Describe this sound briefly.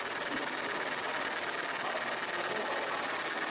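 Fiber laser marking machine engraving an MDF bowl: a steady mechanical buzz with a fast, regular pulsing.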